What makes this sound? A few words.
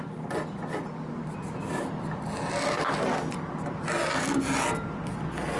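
handsaw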